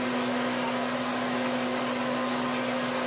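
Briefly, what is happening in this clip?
Steady motor whine of rug-cleaning equipment running.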